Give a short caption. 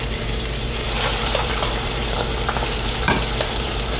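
Soy-marinated chicken pieces sizzling as they fry in butter in a hot electric skillet set to 400°F.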